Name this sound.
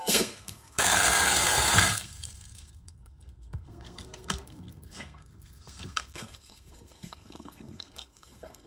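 dogs drinking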